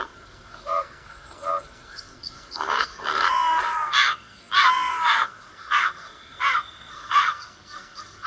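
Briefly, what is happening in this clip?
Crows cawing in bursts of harsh calls, several in quick succession, with quieter runs of short clicking sounds between the bursts.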